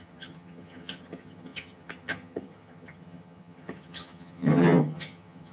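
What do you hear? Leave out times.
Close-up chewing and small mouth clicks of someone eating chicken and rice by hand.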